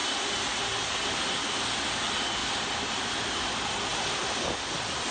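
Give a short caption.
Airbus A330-343's Rolls-Royce Trent 700 turbofans running at taxi power: a loud, steady rush with a high whine.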